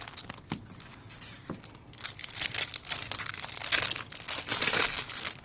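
Foil wrapper of a trading-card pack crinkling and tearing as it is pulled open by hand, faint, in a few short spells.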